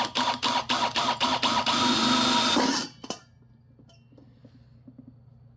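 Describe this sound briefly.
Power drill boring a hole through the centre of an aluminium bowl on a wood block, the bit biting into the metal.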